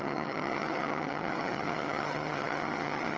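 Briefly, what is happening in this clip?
Bernz-O-Matic JT539T swirl-flame propane torch burning steadily, its flame firing into a small melting furnace with an even, unbroken rushing noise.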